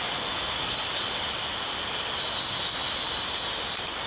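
Outdoor woodland ambience: a steady low hiss with faint, thin, high bird calls, a few short chirps near the end and a single sharp click about four seconds in.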